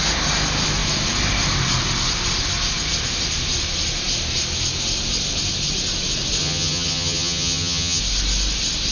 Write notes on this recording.
Traffic Sound, Cicadas sound, Hot weather, small Town, Zoom H2n MS +XY